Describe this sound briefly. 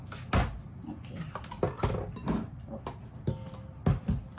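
Plastic soft-cheese tubs being handled and opened over a stainless steel mixing bowl on a kitchen counter: several sharp knocks and clatters, with smaller plastic rustles and taps in between.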